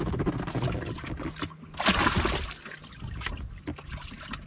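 Water splashing and trickling as a bass is handled over the boat's livewell, with a louder splash about one and a half seconds in, over wind rumble on the microphone.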